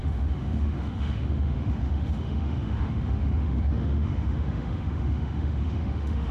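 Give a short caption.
Steady low rumble of a Shinkansen bullet train running at speed, heard inside the passenger cabin.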